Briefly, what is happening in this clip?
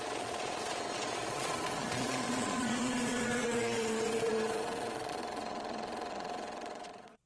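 Whirring and clatter of a vintage film projector running.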